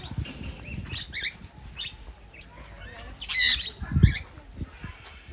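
A flock of budgerigars chirping, with short scattered chirps throughout and one louder squawk about three and a half seconds in. A low thump follows about half a second later.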